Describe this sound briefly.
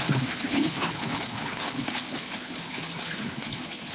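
Several dogs playing and chasing on a dry, leaf-strewn dirt track.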